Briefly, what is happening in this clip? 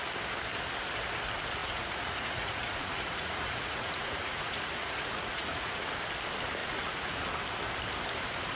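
Steady rain falling on leaves and vegetation, an even unbroken hiss.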